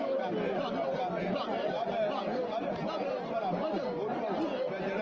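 People praying aloud at the same time, several voices overlapping without a pause.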